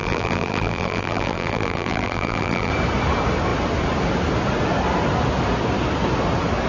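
Steady rushing of water pouring out of an enclosed water-slide tube into its splash-down runout channel, churning the pool white.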